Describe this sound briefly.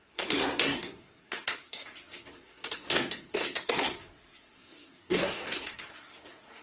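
A van's interior side lining panel being stripped off the metal wall. First comes a run of small clicks and ticks as its fixings are worked out by hand.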